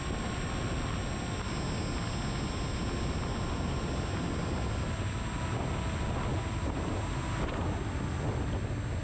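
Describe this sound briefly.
Electric motor and propeller of an RC Aeroscout plane whining steadily under loud wind rush on the onboard camera.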